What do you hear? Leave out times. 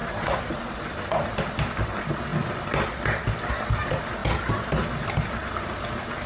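Wooden rolling pin rolling out bread dough on a hard floured countertop, with irregular sharp knocks and taps as the pin is set down, pushed and lifted against the counter.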